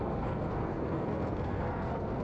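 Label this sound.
wind noise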